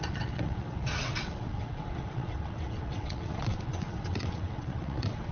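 Kitchen handling sounds over a steady low rumble: a plate set down on a wooden cutting board, then a few sharp knocks and clinks of utensils, the three loudest between about three and five seconds in.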